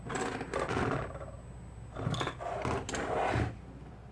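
Clicking and scraping of a computer motherboard and its metal support standoffs being handled and turned on a wooden desktop, in about four short bursts.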